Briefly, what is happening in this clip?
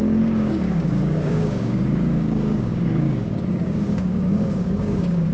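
Polaris RZR side-by-side engine revving up and down in repeated bursts as it crawls over rocks.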